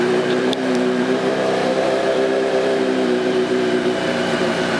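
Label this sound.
motorcycle engine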